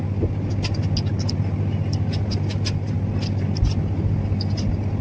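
Small scattered clicks and ticks of someone eating watermelon by hand, biting the slice and picking seeds out over a plastic plate, with a steady low hum underneath.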